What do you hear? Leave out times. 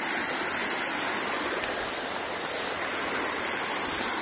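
Muddy rainwater runoff rushing along a narrow earthen channel: a steady, even rush of water.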